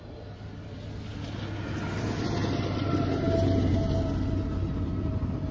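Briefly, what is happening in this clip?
Double-stack container train rolling past: the steady rumble and clatter of freight car wheels on the rails.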